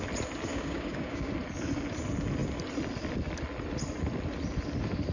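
Riding a bicycle: wind rumbling on the microphone with irregular rattling knocks, as over a rough road, and short high chirps throughout.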